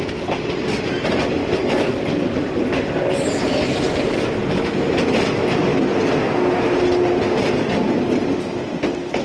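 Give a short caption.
Yellow 115-series electric multiple unit approaching and passing close by, its wheels clicking over rail joints above a steady hum.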